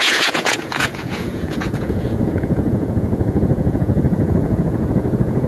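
Airflow from a 52-inch Hunter Palatine ceiling fan running on high speed, blowing across the phone's microphone as a steady low wind rumble. It follows about a second of handling rustle as the phone is moved.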